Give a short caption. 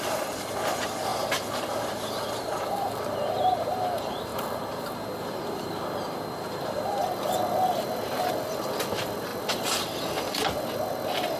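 A few sharp clicks and knocks from hands working a large-scale garden railway's lineside box and model wagons.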